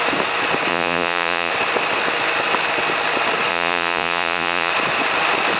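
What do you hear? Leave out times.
Suzuki Burgman 650 maxi-scooter's parallel-twin engine running at road speed under a steady rushing noise.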